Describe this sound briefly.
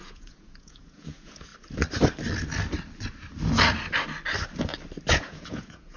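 French bulldog chewing and gripping a red rubber ring toy, with short bursts of breathy snorts and grunts.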